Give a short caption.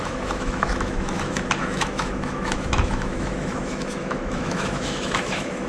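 Scattered light clicks, taps and rattles of hands handling a small RC toy car while fitting an Eachine TX06 FPV camera and its strap onto it.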